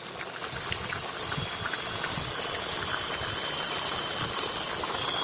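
Campfire of damp wood crackling and popping under bamboo tubes of lemang, over a steady high-pitched drone of forest insects.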